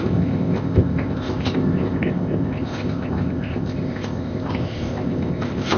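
A person chewing a mouthful of fried chicken tender, with scattered soft mouth clicks and a sharper click about five and a half seconds in.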